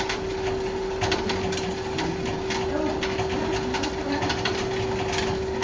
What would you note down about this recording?
The Danish Bank does everything to take off the weight that real money burdens your pockets with. here is one example: the coin counting cash counter.